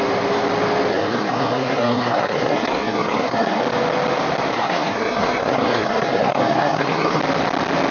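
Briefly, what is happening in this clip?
Karosa B732 city bus's diesel engine heard from inside the passenger cabin, pulling hard uphill.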